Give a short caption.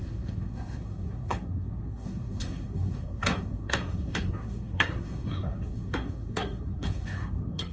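Slotted spatula stirring and scraping eggs in a skillet, with irregular clicks and scrapes against the pan over a steady low hum.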